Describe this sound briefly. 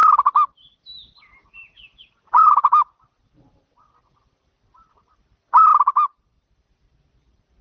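Zebra dove (perkutut) cooing.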